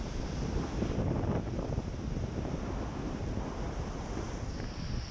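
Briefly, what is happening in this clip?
Steady wind noise buffeting a bike-mounted camera's microphone while riding, mixed with the hiss of tyres and passing traffic on a wet road.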